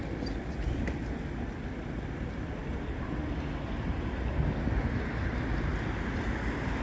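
Steady city street background: low traffic rumble mixed with wind buffeting the microphone.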